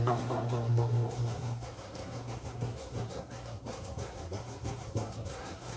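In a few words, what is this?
paintbrush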